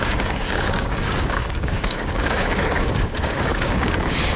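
Wind rushing over the action-camera microphone of a descending mountain bike, over the tyres rolling on a loose, stony dirt trail, with many quick clicks and rattles from stones and the bike.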